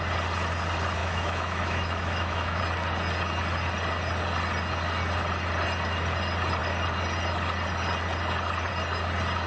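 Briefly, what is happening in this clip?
Truck-mounted borewell drilling rig running steadily, a constant low engine drone under an even hiss of water and spray gushing out of the bore and splashing down around the rig: the new bore has struck water.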